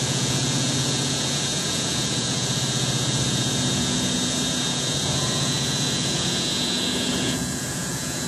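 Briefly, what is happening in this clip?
MS Bead Mill 1L type B, a horizontal lab bead mill, running steadily.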